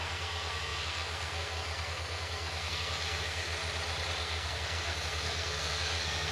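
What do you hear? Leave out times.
New Holland T6050 tractor's six-cylinder diesel engine running steadily under load as it pulls a plough through rough ground, growing steadily louder as the tractor comes closer.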